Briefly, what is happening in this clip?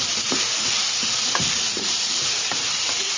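Meat, tomatoes and bell peppers sautéing with a steady sizzle in a nonstick pot, while a wooden spatula stirs them, scraping and knocking against the pot now and then.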